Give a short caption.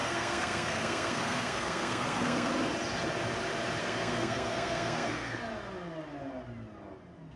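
Shop vacuum running steadily.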